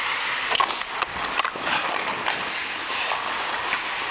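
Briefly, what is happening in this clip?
Hockey skate blades scraping and carving on rink ice, a steady rough hiss, broken by many sharp clicks and clacks of sticks on the ice and puck.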